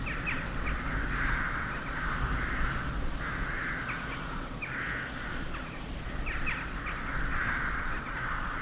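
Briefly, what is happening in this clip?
A flock of crows cawing, many harsh calls overlapping without pause, over a low, gusty rumble of wind on the microphone.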